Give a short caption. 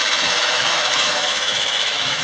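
LEGO Duplo Intelli-Train locomotive running along its plastic track, a steady noisy whir of motor, gears and wheels.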